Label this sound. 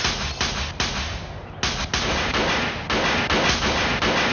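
gunfire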